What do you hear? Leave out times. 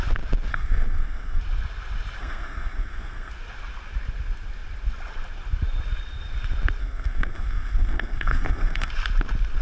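Muddy floodwater sloshing and splashing around the legs of someone wading through a flooded street, with scattered sharp splash clicks. A steady low rumble of wind on the microphone runs underneath.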